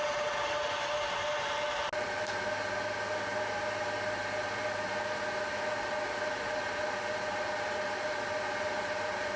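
Cooling fans of a 1U SuperMicro rack-mount server running steadily: an even whir with a few steady whining tones in it. This is the server's normal running noise, much louder than a fanless mini PC.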